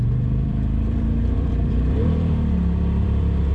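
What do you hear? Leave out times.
Side-by-side UTV's engine running as it drives slowly along a dirt trail.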